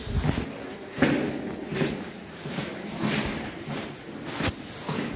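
Footsteps crunching and knocking on stony ground at an irregular pace of about one a second, echoing in a large cave chamber.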